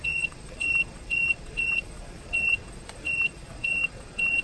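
Handheld barcode scanner beeping short, high, identical beeps, about two a second, eight in all: the good-read beep of each successful barcode scan with the original scan engine fitted.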